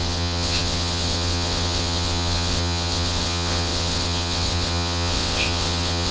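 Steady background hiss with a few faint, light clinks of kitchenware at a nonstick wok, one about half a second in and one near the end as ingredients go in.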